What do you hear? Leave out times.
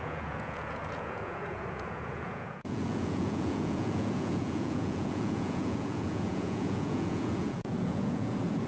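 Steady in-flight cabin noise inside a Boeing 777-300ER airliner: the even rush of airflow and engines.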